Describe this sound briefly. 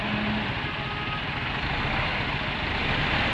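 Diesel farm tractor engines running steadily, among them a Massey Ferguson 385 working a front loader.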